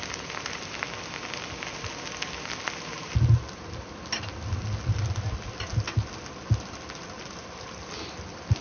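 Chive and shrimp pancake sizzling in oil in a grill pan: a steady crackling hiss. About three seconds in, the hiss drops and a few low thumps and sharp knocks follow.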